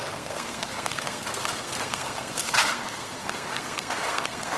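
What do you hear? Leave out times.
Steady rain falling on a city street, an even hiss, with several short louder sounds breaking through.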